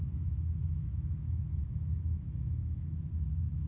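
A steady low rumble that wavers in strength, with nothing higher-pitched above it.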